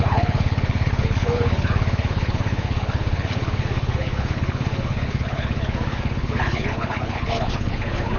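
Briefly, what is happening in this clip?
A small motorcycle engine running close by with a steady low putter, with people talking around it.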